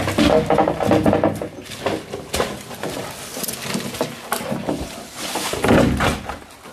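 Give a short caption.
A large knife chopping into a standing green bamboo culm.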